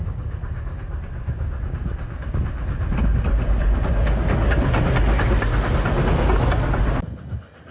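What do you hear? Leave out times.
Narrow-gauge steam locomotive working a train.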